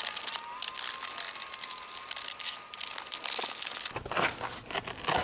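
Layered Kaizen foam crackling and tearing as cut layers are pulled free from the tool box insert, with a couple of louder crackles near the end.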